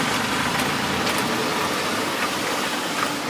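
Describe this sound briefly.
Car exhaust recorded right at the tailpipe while the car pulls away and drives slowly. The exhaust note rises and falls with the throttle.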